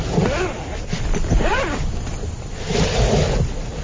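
Zipper of a Thomann soft trumpet case being pulled open around the case in a few drawn-out strokes.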